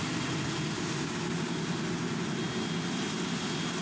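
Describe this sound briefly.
Claas Xerion tractor engine running steadily under load while pulling a Horsch Focus 6 TD seed drill.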